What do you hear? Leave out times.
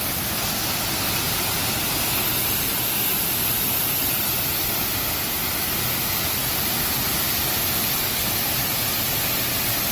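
Partridge Falls, a waterfall crashing onto rocks and into its plunge pool close by: a loud, steady rush of falling water and spray, even from low to high pitches, with no breaks.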